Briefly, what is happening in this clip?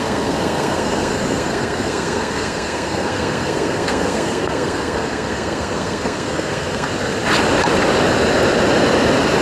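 Water rushing steadily over a low dam's weir, a continuous even wash of noise.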